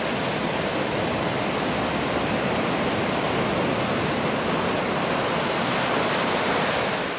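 Small waves breaking and washing up the beach, a steady rushing that swells a little about six seconds in and eases just before the end.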